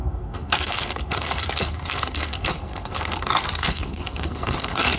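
Packaging being crinkled and opened by hand to take out a refrigerant line piercing valve: irregular crackles and rustles beginning under a second in.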